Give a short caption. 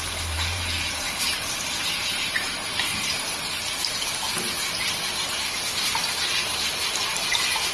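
Tap water running steadily into a bath, a constant hiss.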